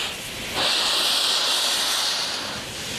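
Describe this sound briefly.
The open cylinder drain cocks on Pere Marquette 1225, a 2-8-4 steam locomotive, blowing steam as it moves off slowly.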